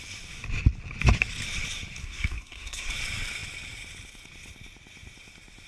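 Skis sliding and scraping over spring snow, with a loud hiss that eases off after about four seconds. Two sharp knocks about a second in.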